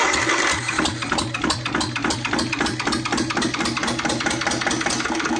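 Lister ST2 two-cylinder air-cooled diesel engine running with a rapid, even clatter. It is firing on one cylinder only, because the other cylinder's injector line is cracked open for bleeding.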